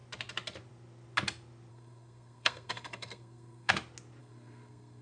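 Keys typed on a Commodore VIC-20 keyboard, heard as a few short bursts of clicks, over a steady low hum.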